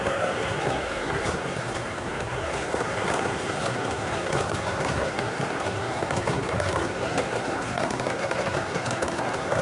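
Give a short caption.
HO scale model train running on track: a small electric motor whirring and wheels clicking over rail joints.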